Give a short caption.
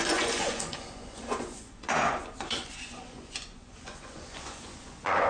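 Objects being handled and set down on a wooden tabletop.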